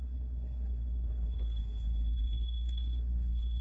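Car engine running at idle as the car creeps forward at walking pace, a steady low rumble heard from inside the cabin. A thin high whine comes in about halfway through and again near the end.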